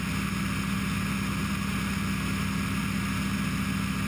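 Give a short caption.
Remos light-sport aircraft's Rotax 912 engine and propeller droning steadily in cruise, loud and unchanging. Heard from outside the cabin, with wind rushing over the microphone.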